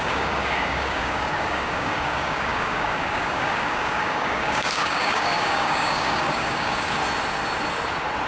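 Station concourse ambience: a steady rush of noise, with a brief clatter about four and a half seconds in, followed by a thin high tone.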